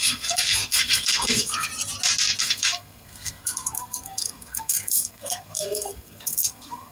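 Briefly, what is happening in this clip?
An orange oil pastel scribbled quickly back and forth on paper to fill in colour.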